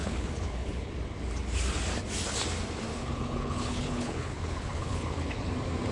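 Scania R truck's diesel engine idling, a steady low rumble heard from inside the cab. About one and a half seconds in there is a brief sliding rush as the plastic storage drawer under the bunk is pulled out.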